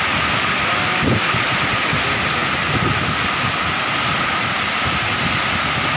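Big surf breaking and washing up a beach, a steady rushing noise, with wind rumbling on the phone microphone.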